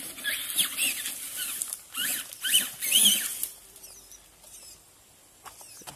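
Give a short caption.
Electric motor and gears of a Traxxas Rustler XL-5 RC truck whining as it is driven hard over gravel, rising and falling in pitch in repeated bursts of acceleration.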